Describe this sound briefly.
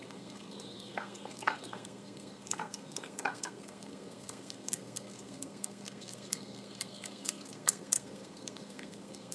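Five-and-a-half-week-old kitten eating soft food off a plate: irregular small wet smacking and clicking of chewing and licking.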